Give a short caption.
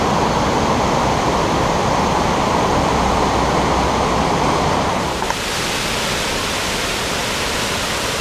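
Rushing roar of mountain waterfalls pouring over rock, a steady noise with no pitch.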